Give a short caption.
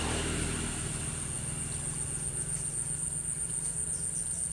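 A steady, high-pitched insect drone over a low rumble.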